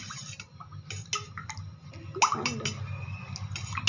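A spoon clinking and knocking against a bowl in irregular strokes, with small drips and splashes of water, as coriander paste is spooned into water.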